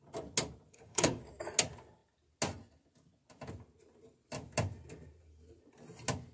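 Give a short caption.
Irregular clicks, snaps and scrapes of hand work at a metal breaker panel: wire strippers stripping the insulation off a 10-gauge wire and the wire being worked into place.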